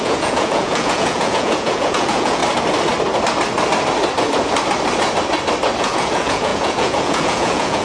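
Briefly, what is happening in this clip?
A train running along its track, its wheel and rail noise continuous.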